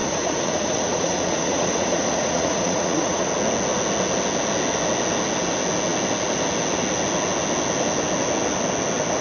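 Distant Boeing 737-300 on final approach, its CFM56 turbofans a steady even roar with a constant thin high whine over it.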